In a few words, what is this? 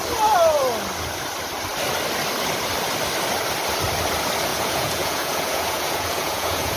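stream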